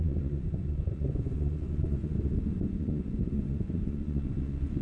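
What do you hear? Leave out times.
Falcon 9 rocket's first-stage engines in powered ascent, heard from the ground as a steady low rumble with scattered crackles.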